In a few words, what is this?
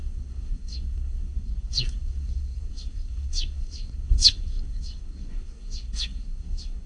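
sparrow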